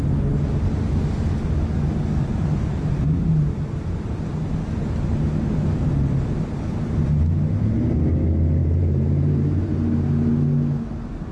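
Low rumble of a motor vehicle's engine, growing louder about three-quarters of the way through and dropping off just before the end.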